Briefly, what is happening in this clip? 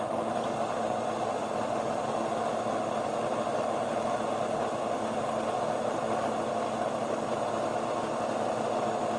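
Ankarsrum stand mixer running steadily under load: its motor turns the bowl while the roller and scraper knead a quadruple batch of stiff wheat dough.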